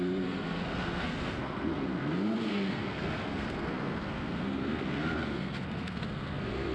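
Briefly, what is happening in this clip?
Motocross bike engine heard onboard while racing, revving hard and easing off over and over, its pitch rising and falling through the gears.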